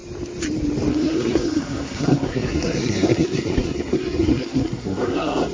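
Wind rumbling on the microphone over passing road traffic, with a steady wavering hum through most of the stretch. A short pitched tone, like a distant horn, sounds near the end.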